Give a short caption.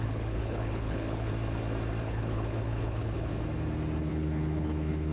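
Side-by-side UTV engine running steadily while the machine drives over gravel.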